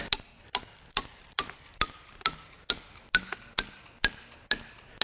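Plastic felling wedges being pounded into a tree's back cut: a steady run of sharp blows, about two a second, each with a short ring, driving the wedges in to help tip the tree.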